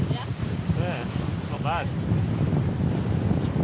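Wind buffeting the microphone over a steady rush of water past the hull of a Telstar 28 trimaran sailing at about six and a half knots.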